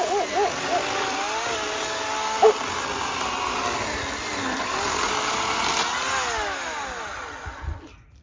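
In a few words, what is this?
electric chainsaw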